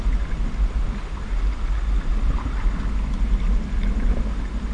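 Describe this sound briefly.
Water sloshing and splashing around a kayak under way, with a heavy wind rumble on the microphone.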